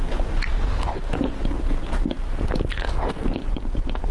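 Close-miked eating sounds of a mouthful of thick whipped-cream cake: irregular soft wet smacks and clicks of the mouth working the cream.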